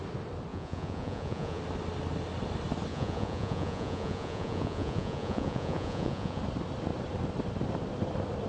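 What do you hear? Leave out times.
Motorcycle riding at road speed: a steady mix of engine and wind noise picked up by a bike-mounted camera.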